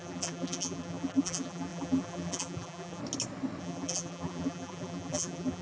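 About ten faint, irregularly spaced clicks of a computer mouse and keyboard.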